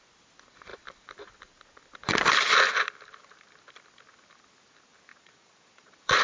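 Rustling and crunching close to the microphone in two loud bursts of about a second each, the first about two seconds in and the second near the end, with faint clicks before the first.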